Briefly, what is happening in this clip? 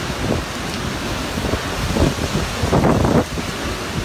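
Tropical cyclone wind and heavy rain: a steady rushing noise.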